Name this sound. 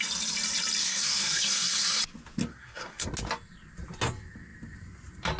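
sink tap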